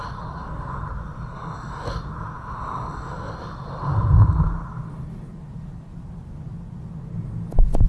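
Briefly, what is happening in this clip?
Fingers rubbing and tapping directly on a microphone: a dense run of rapid, close, muffled strokes with deep thuds.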